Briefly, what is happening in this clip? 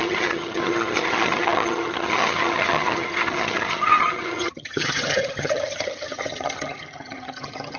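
Electric vertical juicer running, its motor humming steadily as it grinds carrots, apple chunks and kale, with juice splashing through.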